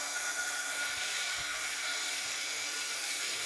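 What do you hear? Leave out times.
Handheld craft heat tool blowing a steady rush of hot air with a thin high whine, drying the colour on the paper page.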